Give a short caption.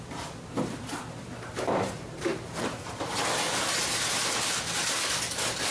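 Kitchen handling sounds: cabinet doors and items being taken out and put down on the counter, making scattered clicks and knocks.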